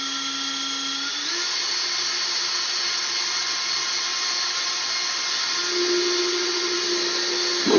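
Cordless drill boring a hole through the soft HDPE plastic of a helmet, its motor running with a steady whine that steps up in pitch about one and a half seconds in. It cuts off abruptly with a short knock near the end.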